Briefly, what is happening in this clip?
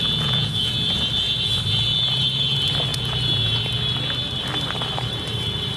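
Small electric motor turning a bicycle-wheel-driven roasting spit, giving a steady high whine over a low hum.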